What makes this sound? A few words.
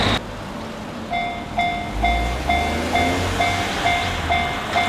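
crossing bell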